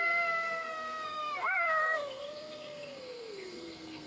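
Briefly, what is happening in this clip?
Tabby cats in a fighting standoff, caterwauling: a long, wavering yowl that slowly slides down in pitch.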